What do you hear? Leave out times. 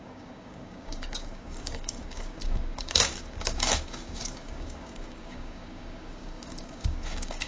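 Cardboard blaster box of baseball cards being handled and torn open: crackling and tearing of its wrapping and cardboard, with knocks and handling bumps.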